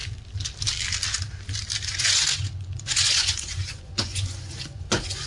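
Diamond painting canvas crinkling as it is handled and smoothed flat, in several short rustling bursts with a couple of sharp clicks near the end.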